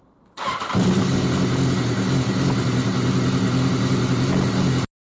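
BMW S1000R's inline-four engine starting about half a second in, then idling steadily and loudly; it is run with its fresh oil just filled in. The sound stops abruptly near the end.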